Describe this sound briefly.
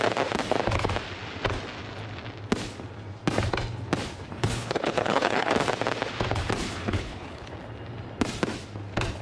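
Aerial firework shells bursting in a rapid, irregular series of sharp bangs, with stretches of dense crackling between them.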